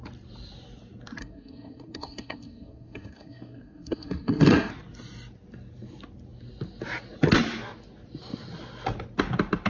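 Plastic spoon clicking and scraping against a plastic bowl of rice, with two loud knocks, one about halfway through and one a few seconds later, and a quick run of small clicks near the end.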